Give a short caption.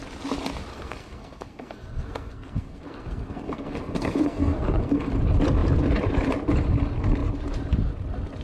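Mountain bike (a 2019 Trek Roscoe 8 hardtail) ridden along a leaf-covered dirt singletrack: tyres rolling over dry leaves and the bike rattling over bumps, with many small clicks.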